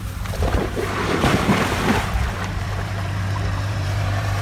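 Water splashing and sloshing as water buffalo wade into a muddy canal, with a louder stretch of splashing about one and a half seconds in. A steady low hum runs underneath and cuts off suddenly near the end.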